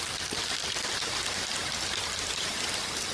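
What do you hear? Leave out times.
H0-scale model train running on the layout: a fast, irregular patter of small metallic clicks from the wagons' wheels rolling over the rail joints and points.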